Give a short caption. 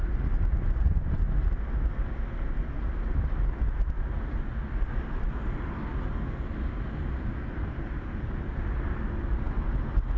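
Steady rumble of a Quest velomobile riding on a wet road, heard from inside its closed hood: rolling and wind noise, heaviest low down.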